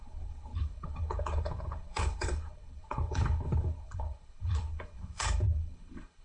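Typing on a computer keyboard: a run of uneven key clicks, with a few sharper strokes, one of them near the end.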